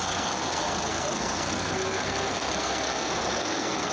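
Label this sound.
fire engine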